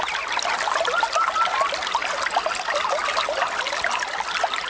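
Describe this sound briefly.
A small stream trickling and flowing steadily.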